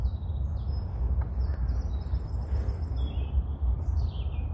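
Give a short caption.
Outdoor background noise: a steady low rumble on the microphone.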